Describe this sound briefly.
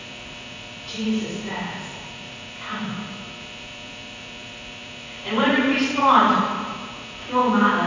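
Steady electrical mains hum with a buzz of many even overtones.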